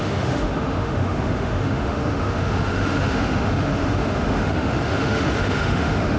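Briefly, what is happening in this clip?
Steady low rumble of vehicle noise, with no breaks or sharp sounds.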